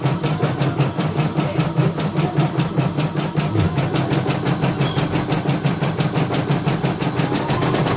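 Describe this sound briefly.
CNY E960 computerized embroidery machine stitching a design, its needle striking in a rapid, even rhythm.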